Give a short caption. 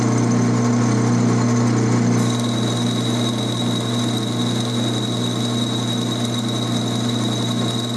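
12-inch Atlas lathe running, its drive humming steadily with a fast even pulsing, while a boring bar takes a single pass to final size inside an interrupted bore in the spinning part.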